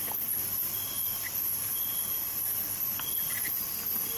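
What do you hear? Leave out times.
Night insect chorus: a steady high-pitched trill of crickets.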